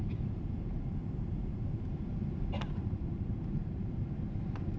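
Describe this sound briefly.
Steady cabin noise of an airliner on its landing approach, engine and airflow noise heard from a window seat over the wing. A few faint short clicks are scattered through it.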